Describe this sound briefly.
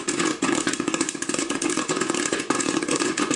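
Electric popcorn popper making popcorn: kernels popping in a dense, irregular crackle over the steady hum of the popper running.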